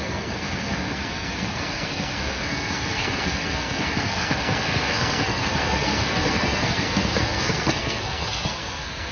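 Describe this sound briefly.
Train running past with rail rumble and clatter.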